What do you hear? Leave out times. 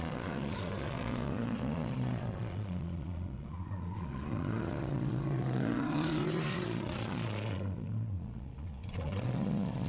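A car's engine revving hard on an autocross run, its pitch climbing and dropping over and over as the throttle is worked between cones.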